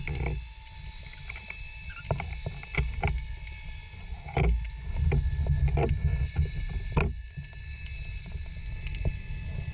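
Underwater sound picked up by an action camera in its waterproof housing: a muffled low rumble of water moving past, with scattered sharp clicks and knocks, the loudest about four and a half and seven seconds in.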